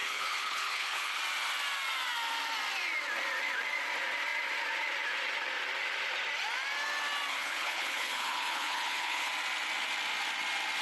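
Oregon corded electric chainsaw cutting through a log, its motor whine dipping in pitch as the chain bites into the wood and recovering, several times. It starts suddenly and cuts off near the end.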